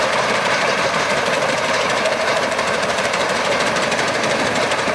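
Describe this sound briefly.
Albach Diamant 2000 self-propelled wood chipper, its 770 hp six-cylinder engine running hard under load while the chipper cuts large logs into wood chips and blows them out.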